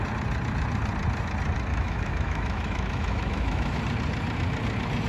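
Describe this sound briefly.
Allis-Chalmers 175 tractor engine running at low speed as the tractor drives down the trailer's loading ramps onto the pavement.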